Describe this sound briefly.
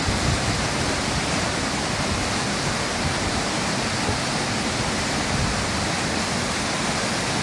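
Large waterfall: a steady rush of falling water.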